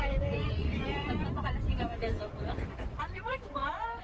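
Women's voices chatting inside a moving car, over the steady low rumble of the car's cabin.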